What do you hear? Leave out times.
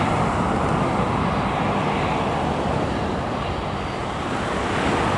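Steady rushing roar of a Boeing 737-300's CFM56 turbofan engines as the airliner rolls down the runway after touchdown.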